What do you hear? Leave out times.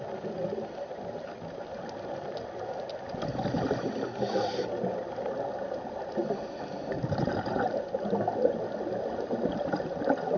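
Scuba diver breathing through a regulator, heard through an underwater camera.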